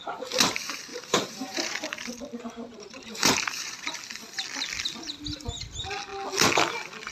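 Bundles of harvested rice stalks beaten by hand against a wooden threshing block to knock the grain out: sharp thwacks, the hardest three about three seconds apart with lighter strikes between, and the straw rustling. Chickens cluck faintly in between.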